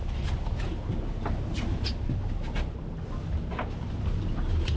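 Steady low rumble, with a few sharp knocks and clicks against the boat deck; the loudest knock comes near the end.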